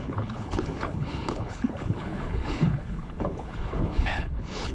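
Wind buffeting the microphone and sea washing around a small boat's hull on a heavy swell, with a few light knocks.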